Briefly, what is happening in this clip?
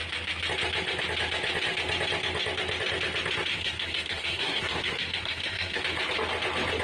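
Diesel engines of a Komatsu hydraulic excavator and a dump truck running with a steady rhythmic throb.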